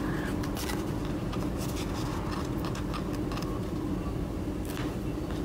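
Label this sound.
adhesive tape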